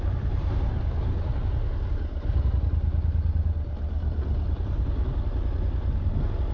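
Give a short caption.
Honda NC750X motorcycle's parallel-twin engine running at a steady pace on a dirt road, with tyre and wind noise.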